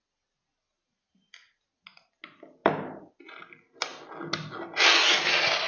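Handling noises at close range: a few light taps and clicks, a sharp thunk about three seconds in, then a louder scraping rustle near the end, as the thermal-paste syringe is set down and the tools are handled.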